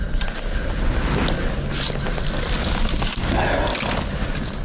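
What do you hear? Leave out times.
A person moving through dry grass and brush: irregular crunching and rustling of vegetation underfoot and against clothing.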